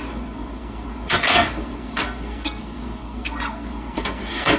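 Cookware being handled on a kitchen counter: a loud double knock about one and a half seconds in, a few light ticks, and another sharp knock near the end.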